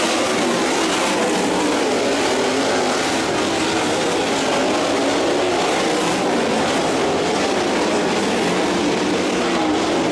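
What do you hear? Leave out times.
A field of USAC sprint cars racing together, their 410-cubic-inch V8 engines making one steady, unbroken noise.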